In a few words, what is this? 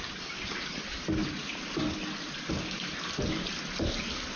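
footsteps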